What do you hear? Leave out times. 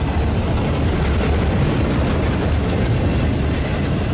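Freight cars of a passing freight train rolling steadily by: steel wheels on rail give a loud, even rumble with a running clickety-clack.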